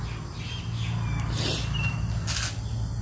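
Outdoor ambience with a few short bird chirps over a steady low hum.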